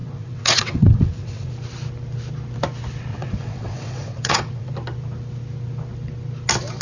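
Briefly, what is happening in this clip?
Screwdriver turning a grounding screw in a stack of steel electrical boxes: scattered clicks, scrapes and knocks of metal on metal.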